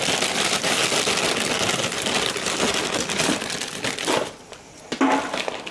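Plastic bag of frozen French fries crinkling as it is handled, a dense crackle lasting about four seconds, followed by two knocks.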